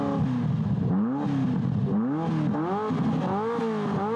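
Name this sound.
car engine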